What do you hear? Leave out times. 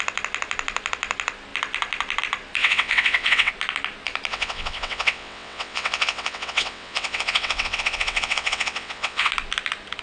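Typing test on an Owlab Spring Alice-layout mechanical keyboard with stock TTC Wild switches and XMI-profile keycaps.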